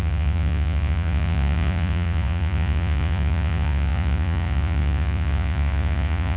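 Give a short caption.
Vehicle engine running at a steady cruise, heard from inside the cab: a loud, even low drone that holds the same pitch throughout.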